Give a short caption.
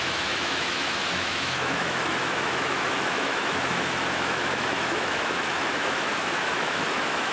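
Small rocky forest stream rushing steadily over a low cascade of boulders: an even, unbroken rush of water.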